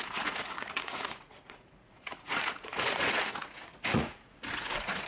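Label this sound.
newspaper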